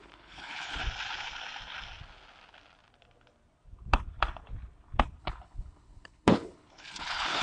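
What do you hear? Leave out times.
Aerial fireworks going off: sharp bangs and rapid pops in irregular clusters.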